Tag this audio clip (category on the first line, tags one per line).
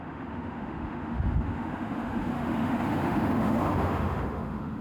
Sound effects > Vehicles
asphalt-road
car
moderate-speed